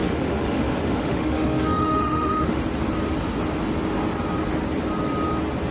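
Excavator's diesel engine running steadily, with a high-pitched beep coming and going over it.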